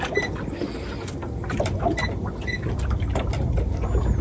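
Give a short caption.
Steady low rumble on board a small fishing boat.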